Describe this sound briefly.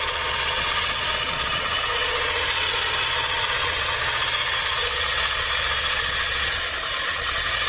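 1980 Ford 1200 compact tractor's three-cylinder diesel engine running steadily while the tractor plows snow with its front blade.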